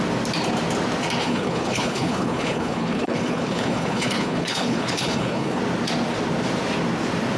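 Irregular light clicks of a small hand tool and fasteners against an aluminium extrusion frame while parts are screwed in place inside it, over a steady low hum.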